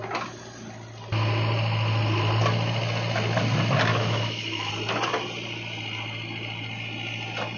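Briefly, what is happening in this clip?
JCB 3DX backhoe loader's diesel engine running steadily while the backhoe works.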